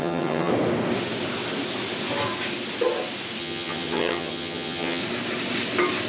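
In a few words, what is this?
griddle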